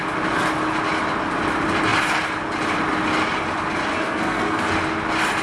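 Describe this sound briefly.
On-board running sound of a Mitsubishi Fuso Rosa diesel minibus.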